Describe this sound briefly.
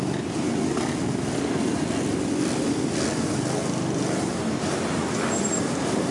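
Engines of many motorcycles running together in a moving parade pack: a steady, loud mix of engine noise.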